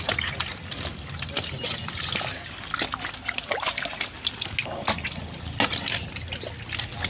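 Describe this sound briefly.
Wet mud and shallow water splashing and squelching as a mass of stranded small fish flap and a hand scoops them up with a metal bowl.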